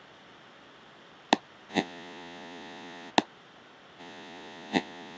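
Six sharp computer mouse clicks over faint room tone: a pair about one and a half seconds in, two single clicks, and a quick double-click near the end.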